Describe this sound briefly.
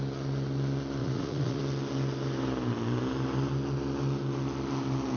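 Tuned Volvo truck's diesel engine at full load pulling a weight-transfer sled.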